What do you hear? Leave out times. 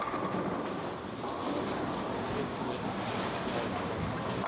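Steady rumble of a busy bowling centre: bowling balls rolling down the wooden lanes and crashing into pins across many lanes.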